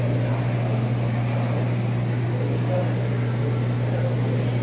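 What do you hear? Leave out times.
Aquarium pump humming steadily, a constant low mains hum with a faint wash of water and air noise above it.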